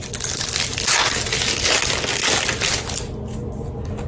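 Paper trading cards and their pack being handled in the hands: crinkling and rustling with a few louder scrapes, dying away about three seconds in.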